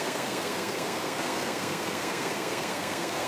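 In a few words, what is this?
river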